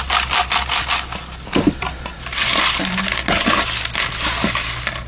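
Paper name slips rustling as they are shaken and tossed about in a box, about five quick shakes a second at first, then a hand rummaging through the slips with two sharp knocks against the box.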